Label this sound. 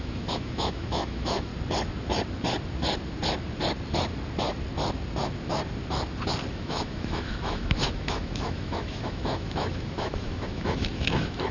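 hedgehog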